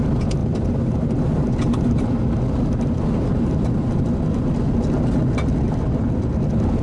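Steady low rumble of a vehicle's engine and road noise, with a few faint scattered ticks.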